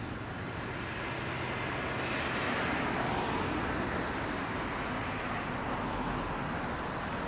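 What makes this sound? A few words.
traffic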